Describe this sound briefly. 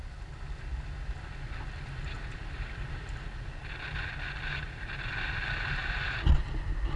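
A car driving along a rough road: a steady low rumble of engine and tyres with wind noise on the microphone.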